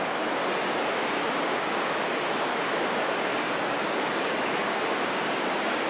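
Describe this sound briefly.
Steady FM radio static: a 2-metre receiver tuned to the ISS SSTV downlink on 145.800 MHz hissing with its squelch open and no SSTV tones coming through.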